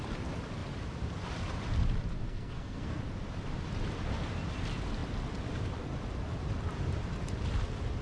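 Sea surf washing and churning against rocky shore ledges, with wind rumbling on the microphone; it swells briefly louder a little over one and a half seconds in.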